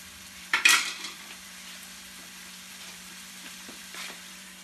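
Diced potatoes frying softly in oil in a pan over a low flame, under a steady low hum. A sharp clatter of a utensil about a second in, and another near the end.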